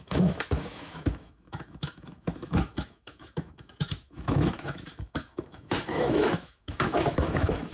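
Utility knife slicing through the packing tape on a cardboard shipping case, an irregular run of sharp clicks and scrapes. Near the end, the cardboard flaps are pulled open with scraping.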